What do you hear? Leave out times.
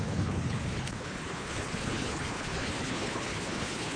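Strong wind buffeting the microphone over choppy, wave-tossed water: a loud, steady rush of noise.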